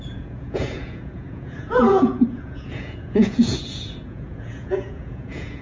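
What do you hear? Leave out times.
A man's helpless laughter, mostly quiet, short breathy pulses.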